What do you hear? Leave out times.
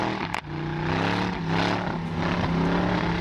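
V8 engine of an off-road 4x4 revving hard in snow.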